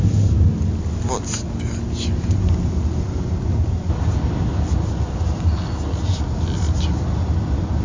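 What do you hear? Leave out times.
Steady low road and engine rumble inside a moving car's cabin.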